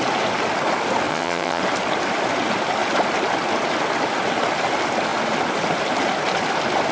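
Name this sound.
waterfall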